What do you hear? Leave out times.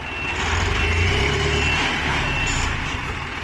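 Sand dump truck reversing.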